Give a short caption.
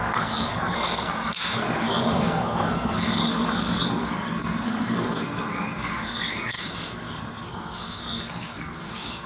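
Steady high-pitched drone of insects, with a few sharp clicks.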